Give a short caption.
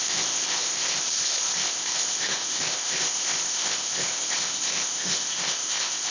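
A car alternator converted into a brushless motor running, spinning a bicycle's chain drive and rear wheel: a steady mechanical whirring hum.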